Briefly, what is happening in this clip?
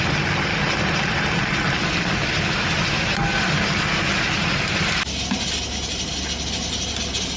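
Spinach curry and noodles sizzling in a pan while being stirred.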